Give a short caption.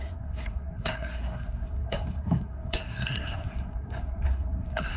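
Egg salad being stirred and mashed with mayonnaise in a glass bowl: soft wet squelching, broken by irregular sharp clinks of the metal utensil against the glass.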